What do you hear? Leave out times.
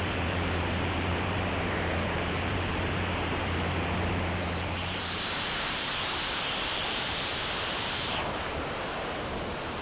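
Loud rushing wind noise on a camera mounted on the tail of a Van's RV-8 in flight.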